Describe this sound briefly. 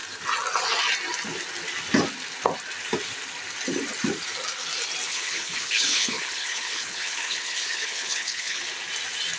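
Diced potatoes frying in a pan, sizzling steadily, while a spatula stirs them, scraping and knocking against the pan.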